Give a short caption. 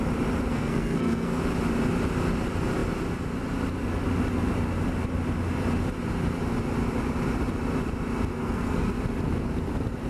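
Honda Africa Twin motorcycle engine running steadily at cruising speed, with wind noise on the on-board microphone.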